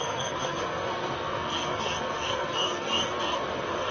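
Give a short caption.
Electric nail drill (e-file) running steadily with its bit grinding down a thick layer of gel polish on a fingernail. A constant whine carries a fast, regular scratching as the bit passes over the nail.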